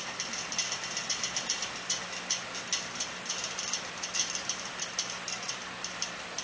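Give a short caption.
Wooden whirligig propeller spinning in the airflow of an electric fan, giving rapid, irregular clicking and rattling, over the fan's steady rush and low motor hum.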